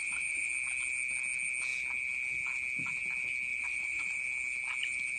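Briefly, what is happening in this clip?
Crickets trilling at night: one steady, high-pitched note that never breaks.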